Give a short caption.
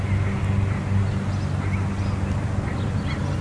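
Eight-week-old Border Collie puppy chewing a raw trout, with scattered faint crunching clicks, over a steady low hum; small bird chirps here and there.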